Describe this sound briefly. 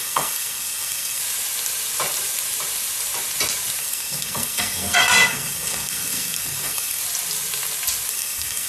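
Food frying and sizzling in a cooking pan, with sharp knocks and scrapes of a stirring utensil at intervals.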